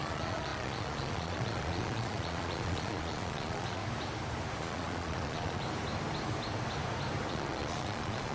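Two runs of short, high, evenly spaced chirps, about three or four a second, from a small animal, with a break between them, over a steady low background hum.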